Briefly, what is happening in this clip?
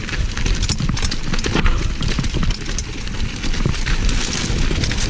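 Mountain bike rolling down a rocky dirt trail: tyres crunching over stones, with the bike clattering and rattling at each bump over a steady low rumble.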